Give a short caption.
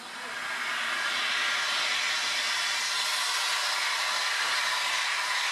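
Steam locomotives hissing. A standing engine gives off a moderate hiss, broken by scattered clicks and a few sharp knocks.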